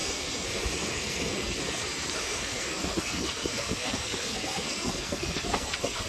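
Wind noise on the microphone: a steady rushing hiss with irregular low rumbling.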